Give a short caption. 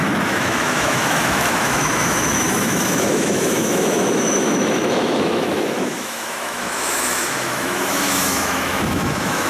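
Siemens Combino low-floor tram running on its rails, heard from inside the car: a steady rumble of wheels and running gear, with a faint high steady whine on and off.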